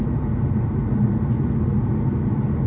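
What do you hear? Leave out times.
Steady low rumble of a Boeing 737 passenger cabin heard from a window seat, the engines running at low power as the airliner taxis.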